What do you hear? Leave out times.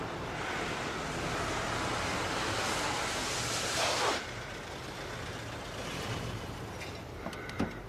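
A motor vehicle.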